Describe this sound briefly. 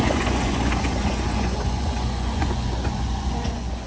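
City bus engine idling with a steady low rumble while its doors stand open.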